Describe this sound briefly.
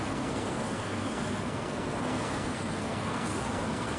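Sinotruk HOWO dump trucks' diesel engines running loud and steady, with a few sharp knocks and clanks.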